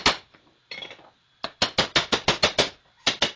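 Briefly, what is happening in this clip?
Work on freeing a press-fit aluminium flywheel from its shaft: two short runs of rapid, even hammering impacts.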